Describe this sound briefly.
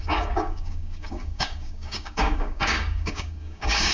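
A deck of tarot cards being shuffled by hand.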